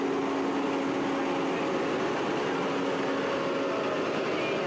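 Diesel engine of a modern New Holland tractor running steadily as it drives slowly past close by, with more tractors following; a steady hum runs under the engine noise.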